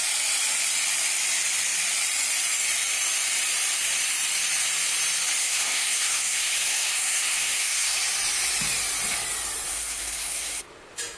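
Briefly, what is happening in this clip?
Electric angle grinder fitted with a polishing pad, running steadily while buffing a motorcycle headlight lens with polishing cream.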